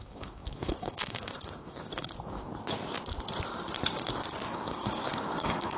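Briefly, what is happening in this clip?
Crackly handling noise from a hand-held phone rubbing and knocking against its microphone while walking: irregular clicks and scrapes.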